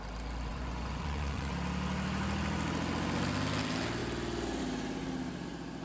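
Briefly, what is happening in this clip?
Iveco 8210M22.10 13.8-litre naturally aspirated six-cylinder marine diesel running on a test stand.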